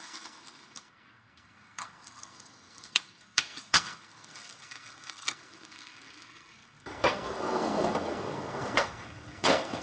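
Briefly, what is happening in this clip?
Skateboarding: wooden boards popping and slapping down hard on landings, wheels rolling on concrete, and boards scraping along metal handrails. There are many sharp cracks and longer stretches of rolling and scraping noise.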